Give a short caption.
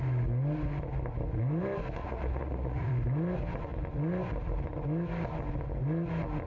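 BMW M340i's turbocharged 3.0-litre inline-six idling through its exhaust.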